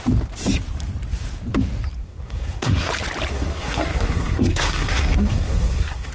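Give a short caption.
A canoe being paddled.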